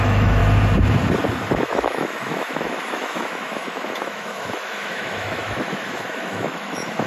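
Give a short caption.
Heavy tracked machinery at work.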